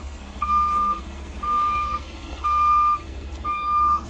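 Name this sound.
dump truck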